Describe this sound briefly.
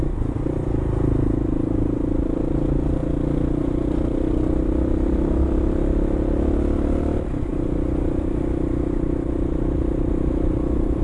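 Kawasaki KLR dual-sport motorcycle's single-cylinder engine running steadily at cruising speed. Its even drone sits over a constant low rumble of road and wind noise.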